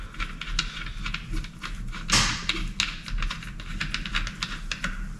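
Small irregular clicks and taps from the nozzle fitting of a pressure sandblaster being handled and unscrewed by hand, with one brief louder scrape about two seconds in, over a steady low hum.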